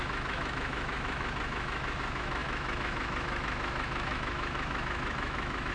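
Diesel engine of a truck-mounted mobile crane running steadily, powering the crane while it holds a suspended narrowboat.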